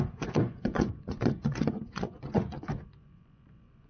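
A quick, irregular series of knocks and taps, several a second, stopping about three seconds in.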